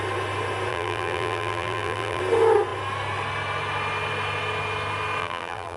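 Sherline lathe running at 2000 rpm, its motor whining steadily as a brazed carbide tool turns a steel part, with a brief louder squeal from the cut about two and a half seconds in. Near the end the lathe is switched off and the motor spins down, its pitch falling.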